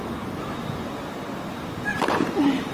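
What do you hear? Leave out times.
Tennis ball struck by rackets in a rally.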